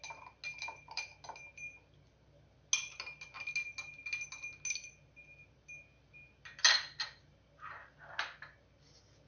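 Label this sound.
pouring water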